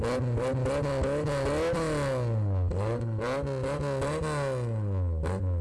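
Modified Maruti Gypsy's petrol engine revved repeatedly through its aftermarket exhaust, the pitch rising and falling with each blip of the throttle. Sharp cracks come in quick succession near the end.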